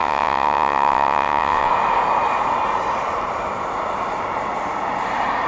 Walking in dried mud. After the floods, a large layer of mud was parched here. It makes some mud platelets. Walking in there makes some special sounds. Some consider it's an asmr sound.